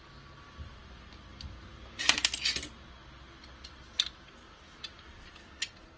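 Small hard plastic parts being handled on a desk: a brief clatter of several sharp clicks about two and a half seconds in, then a couple of single clicks.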